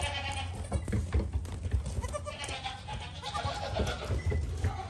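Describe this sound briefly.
Young goat kids bleating again and again, many high wavering calls overlapping one another, with small hooves clattering and knocking on wooden steps and a concrete floor.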